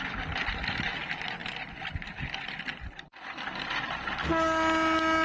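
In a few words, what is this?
train horn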